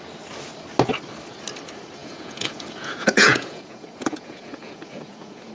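Clicks and knocks of a screwdriver and small metal parts being handled while a heatsink is screwed onto a circuit board: a sharp click about half a second in, a louder knock about three seconds in, and a few faint ticks between.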